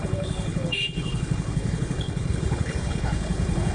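Hero commuter motorcycle's single-cylinder engine running at low speed close to the microphone, a steady low throb, with a brief disturbance about a second in.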